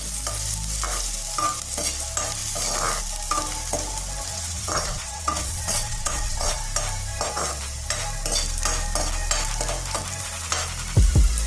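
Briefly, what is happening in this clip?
Chopped garlic, ginger and green chillies sizzling in hot oil in a kadai, while a metal spoon stirs them, scraping and clicking against the pan over and over.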